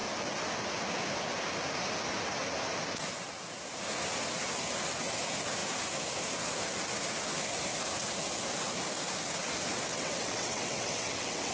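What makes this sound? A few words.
river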